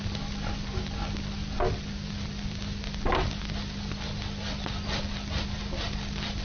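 Three sharp knocks on timber about a second and a half apart, from carpenters working boards on a log house roof. They sit over the constant hiss and crackle of an old film soundtrack with a low steady hum.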